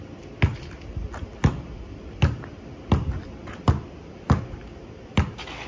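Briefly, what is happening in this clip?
A basketball dribbled on a concrete driveway.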